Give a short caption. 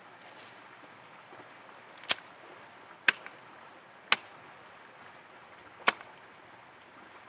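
Hatchet chopping dry branches.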